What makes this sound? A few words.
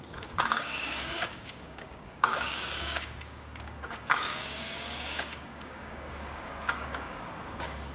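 cordless drill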